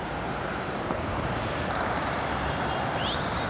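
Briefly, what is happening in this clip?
Steady rushing outdoor noise that grows slightly louder, with no single sound standing out.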